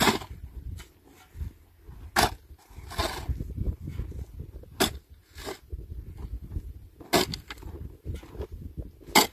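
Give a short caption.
Pickaxe and shovel digging into dry, stony earth.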